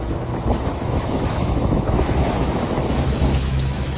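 Wind buffeting the microphone over the rush of wake and spray along the hull of a motor yacht under way in a rough sea, with the steady low hum of its engines running at cruise; the hum comes through more clearly about three seconds in.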